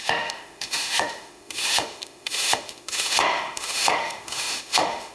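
Chef's knife slicing through a peeled onion and knocking on a wooden cutting board: about seven slow, evenly spaced cuts, each a short crunch ending in a sharp knock.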